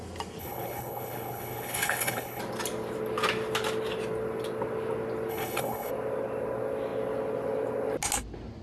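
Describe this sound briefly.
Clicks and light knocks of things being handled in a kitchen.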